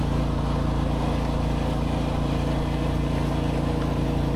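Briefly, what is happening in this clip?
Pressure washer's engine running steadily.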